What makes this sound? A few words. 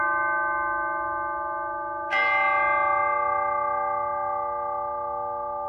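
bells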